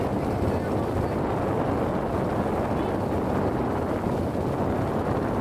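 Steady running noise of a small boat's motor under way, mixed with wind buffeting the microphone.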